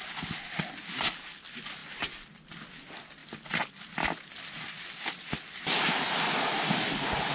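Crinkling and swishing of a puffer jacket as arms are pushed into its sleeves, with several sharp crackles about a second apart. About six seconds in, a steady rustling hiss sets in.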